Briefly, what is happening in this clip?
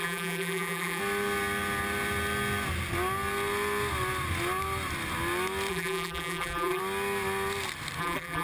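1974 Rupp Nitro snowmobile's two-stroke engine racing at high revs.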